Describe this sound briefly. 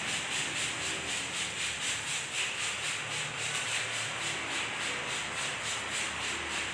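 Plastic window tint film being peeled off a glass pane, the sheet rustling as it comes away.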